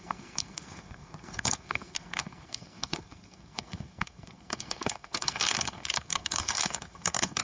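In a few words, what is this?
plastic sheet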